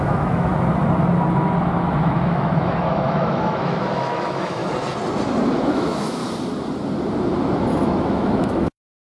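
Jet engines of a twin-engine widebody airliner on low final approach passing close overhead: a loud steady roar with a whine from the engine fans. It cuts off abruptly about nine seconds in.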